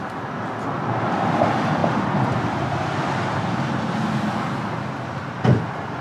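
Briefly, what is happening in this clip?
Street traffic: a car passing, its tyre and engine noise swelling and fading.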